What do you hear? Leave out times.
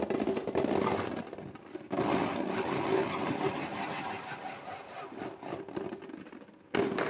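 Hands handling rubber balloons.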